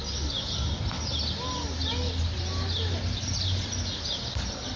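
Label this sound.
bird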